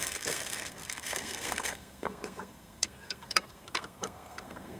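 Paper packaging rustling and crinkling as it is handled in a small cardboard box, stopping about two seconds in. Then a few light, separate clicks and taps as small parts are picked up.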